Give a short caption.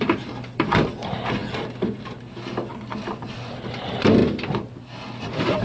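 Desktop RAM modules being pulled out of and pushed back into motherboard memory slots inside a PC case: scattered clicks and plastic-and-metal knocks from the slot latches and handling.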